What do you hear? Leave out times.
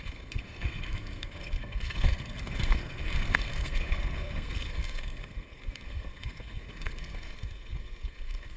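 Kona Supreme Operator downhill mountain bike descending a dirt trail at speed: a steady rumble of tyres on dirt and wind on the camera microphone, with rattles and sharp knocks from the bike over bumps and landings.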